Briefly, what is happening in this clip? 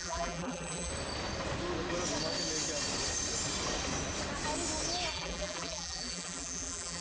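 Long rake of Maharajas' Express passenger coaches rolling slowly past over the rails, wheels squealing against the rails in high-pitched screeches that come and go over a steady rumble.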